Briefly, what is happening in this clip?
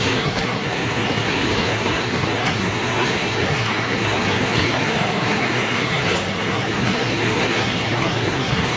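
Steady din of food-processing machinery in a textured soy protein plant, a dense even noise with occasional faint clicks.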